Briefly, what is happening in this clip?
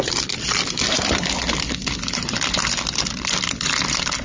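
Plastic snack wrapper of a bag of powdered sugar donuts crinkling with irregular crackles as it is squeezed into a vending machine's spiral coil slot that is too small for it.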